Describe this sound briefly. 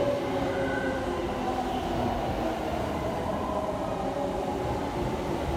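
Kintetsu electric train pulling into an underground station, wheels rumbling and squealing with a pitched motor whine that falls as it slows, echoing in the tunnel.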